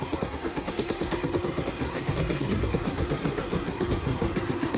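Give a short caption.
2019 KTM EXC 300 two-stroke single-cylinder enduro engine idling on its stand, with a fast, even pulsing beat.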